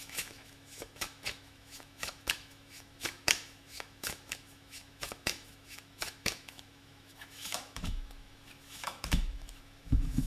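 Tarot cards being shuffled by hand: a run of quick, crisp card snaps, several a second, that stops about six and a half seconds in. A few low thuds follow near the end.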